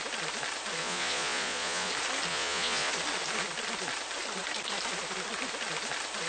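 Steady rain, an even hiss with scattered drop taps, over a faint wavering murmur low beneath it.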